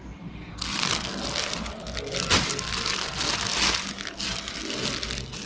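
Clear plastic packaging crinkling as a wrapped bedding item is grabbed and handled, starting about a second in and going on in irregular crackles.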